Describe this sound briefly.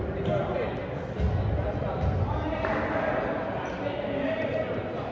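Echoing gymnasium with voices talking and a few irregular low thuds of a ball bouncing on the hardwood floor.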